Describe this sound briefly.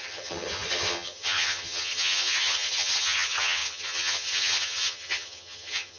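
Clear plastic packaging film crinkling and crackling as it is handled and pulled apart by hand.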